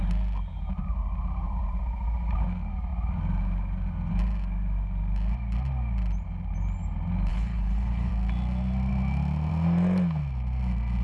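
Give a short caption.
Honda Shadow cruiser's V-twin engine running under the rider, first at low revs in slow traffic.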